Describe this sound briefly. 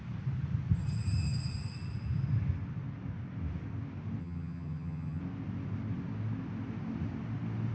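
A steady low rumble of background noise.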